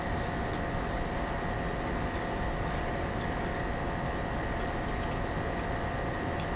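Steady hiss and hum of room noise with a few faint small clicks.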